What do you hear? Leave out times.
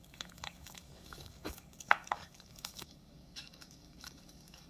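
A plastic snack packet handled by hand: quick runs of clicks and crinkles as fingers tap and press it.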